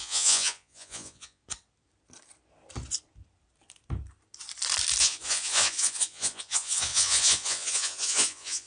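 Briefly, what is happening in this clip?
Dry, papery skins of yellow onions being peeled and torn off by hand and with a knife, close to the microphone: irregular crackling tears with short pauses between them.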